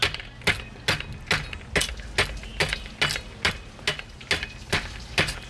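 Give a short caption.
Machete blade chopping slivers off a wooden stick for kindling.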